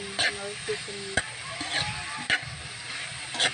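Chopped green papaya being stirred in a frying pan: the utensil scrapes against the pan about once a second over a steady sizzle of sautéing.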